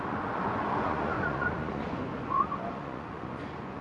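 Steady city street background noise from traffic, with a few short bird chirps: two about one and a half seconds in, and a louder one near the three-second mark.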